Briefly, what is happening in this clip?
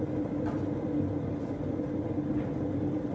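An electric hot-water dispenser running as it fills a mug: a loud, steady machine hum over a rush of water.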